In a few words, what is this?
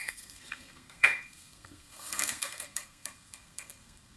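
mixing cup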